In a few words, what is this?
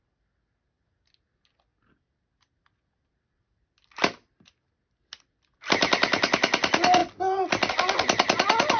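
gel blaster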